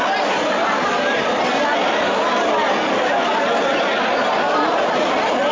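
Crowd chatter: many people talking at once, a steady, loud hubbub of overlapping voices with no single speaker standing out.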